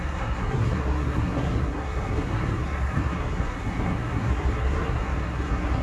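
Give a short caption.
Road noise at highway speed heard inside a moving car.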